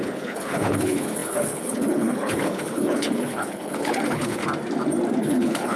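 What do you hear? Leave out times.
Several domestic pigeons cooing in a loft, their low calls overlapping and repeating throughout.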